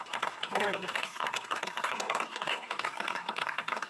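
A small group applauding, many separate hand claps, with a short spoken exclamation about a second in.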